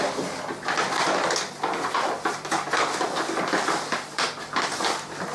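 Plastic and paper packaging rustling and crinkling in a string of short, irregular crackles as a parcel is unwrapped by hand.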